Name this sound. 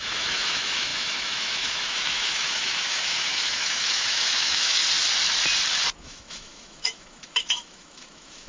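frying food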